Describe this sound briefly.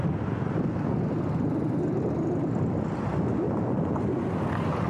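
Steady road traffic noise: cars, motorcycles and a light truck passing close by, with wind rumbling on the microphone.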